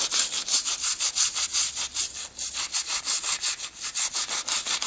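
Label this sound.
toothbrush scrubbing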